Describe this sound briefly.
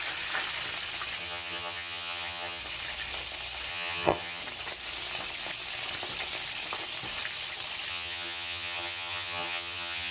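Whole round scad (galunggong) sizzling steadily as they fry in hot oil in a metal wok. Metal tongs click against the pan now and then as the fish are turned.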